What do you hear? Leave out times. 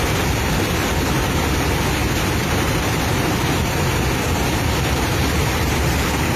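Steady rushing of fast-flowing muddy floodwater, an even, unbroken noise.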